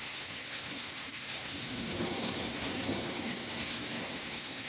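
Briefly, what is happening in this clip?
Steady heavy rain hissing throughout.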